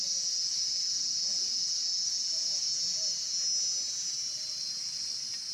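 Steady, high-pitched chorus of insects buzzing in the surrounding vegetation.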